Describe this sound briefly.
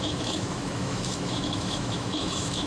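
Thin leather covering being pried and peeled off a metal camera body with a small metal tool, against tenacious old glue: irregular scratching and scraping.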